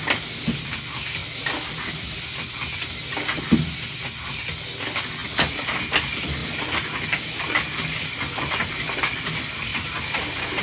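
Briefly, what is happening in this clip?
Hot Wheels Speed Chargers battery-powered toy race cars running laps on plastic track: a steady high hiss from their small electric motors and wheels, with frequent light clicks as they cross track joins and pass through the charging station.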